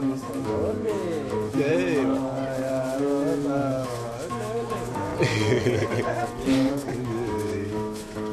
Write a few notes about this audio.
Paysage sonore : rencontres, ambiance et bain sonore de la médina de Fes. Lorsque les cultures résonnent ensemble...